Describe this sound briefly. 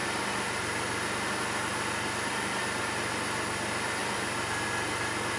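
2002 Pontiac Grand Prix GT's 3.8 L 3800 Series II V6 idling at just under 1,000 rpm, heard from inside the cabin.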